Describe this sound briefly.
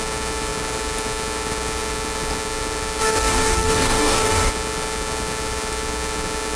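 Steady electrical hum with a buzzing overtone, mains hum picked up by the recording.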